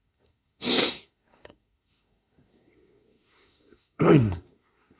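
A person sneezing twice, about a second in and again just after four seconds; the second sneeze is voiced and falls in pitch.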